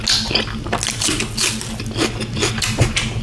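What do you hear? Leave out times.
Close-miked mouth sounds of chewing deep-fried puri with spiced potato curry: wet crackling and many small crisp clicks. It opens with a short, loud hum from the eater that falls in pitch.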